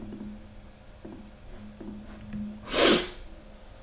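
A man's short, sharp burst of breath through the nose, a sneeze or snort, about three seconds in. It sounds over faint clicks and a low steady hum.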